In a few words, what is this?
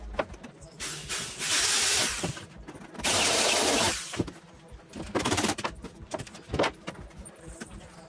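drill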